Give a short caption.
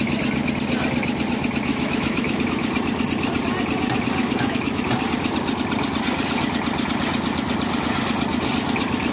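Concrete mixer's engine running steadily with a fast, even beat.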